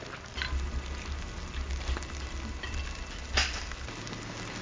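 Steady outdoor hiss of snow falling, with a low rumble through most of it and a single sharp knock about three and a half seconds in.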